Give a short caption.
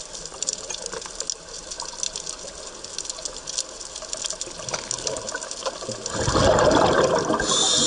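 Scuba diver breathing through a regulator underwater.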